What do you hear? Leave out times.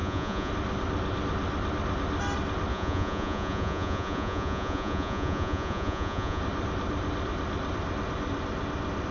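Diesel train idling at a station platform.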